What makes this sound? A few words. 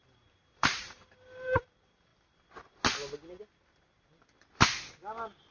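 chopping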